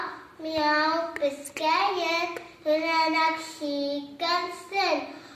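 A young girl singing unaccompanied in short, held phrases with brief pauses between them.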